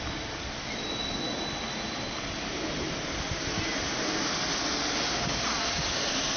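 Wind rumbling on the microphone over steady outdoor city noise. A hiss builds toward the end.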